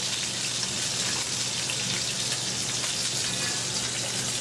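Sea scallops searing in oil in a very hot frying pan: a steady sizzling hiss with small scattered crackles.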